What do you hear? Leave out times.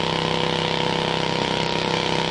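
Garden tractor engine running hard under load while pulling a weighted sled, rear tires spinning in the dirt.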